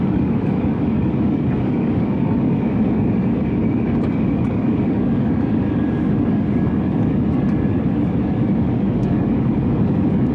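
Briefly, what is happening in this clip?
Steady cabin noise inside an Airbus A320-200 on approach to land: a loud, even rush of jet engines and airflow heard from a window seat by the wing, with a faint high whine running through it.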